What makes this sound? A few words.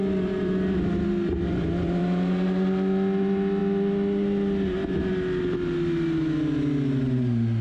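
motorcycle engine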